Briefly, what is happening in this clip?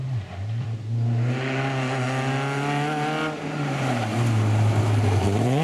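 Peugeot 206 rally car driven hard on a tarmac special stage, its engine revs climbing and dropping again and again through gear changes and lifts.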